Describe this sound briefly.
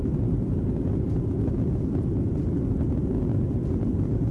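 Jet airliner cabin noise during takeoff: jet engines at takeoff power and runway rumble, a loud, steady, low rumble.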